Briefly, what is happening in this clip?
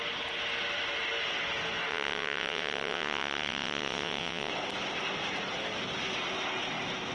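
Airbus A330-200 jet airliner's twin engines at take-off thrust as it lifts off and climbs away.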